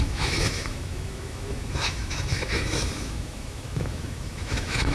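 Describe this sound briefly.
Cross-stitch needle and floss being pulled through 14-count canvas.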